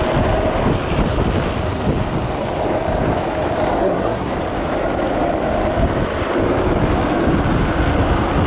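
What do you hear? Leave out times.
Steady wind buffeting on the microphone mixed with the rumble and hiss of a drift trike's hard plastic rear wheels sliding over wet asphalt at speed downhill.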